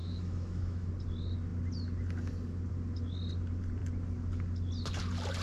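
Steady low hum of the bass boat's motor, with short high chirps every second or so and a brief rushing noise about four and a half seconds in.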